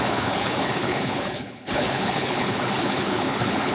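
Hot-air balloon's propane burner firing overhead: a loud blast that starts abruptly, cuts out for a moment just under two seconds in, then fires again.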